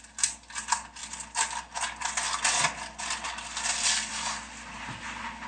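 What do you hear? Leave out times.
Plastic wrapping crinkling and crackling as it is handled, in quick irregular clicks.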